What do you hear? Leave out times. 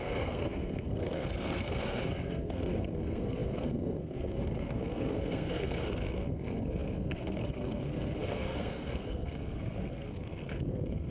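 Steady rushing wind buffeting a head-mounted action camera's microphone during a downhill ski run, with the hiss of skis sliding over groomed snow swelling and fading through the turns.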